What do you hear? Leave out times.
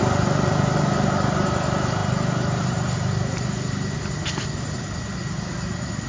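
Low engine rumble of a motor vehicle, slowly fading.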